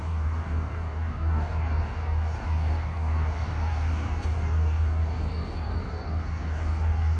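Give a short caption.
Wind rumbling on the microphone over an outdoor background, with a far-off diesel freight train, led by several locomotives, approaching along the line.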